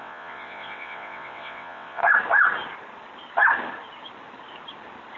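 Three short, sharp animal calls: two in quick succession, then a third about a second later. Faint high bird chirping goes on behind them.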